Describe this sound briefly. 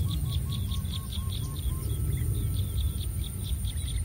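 Outdoor ambience of birds and insects.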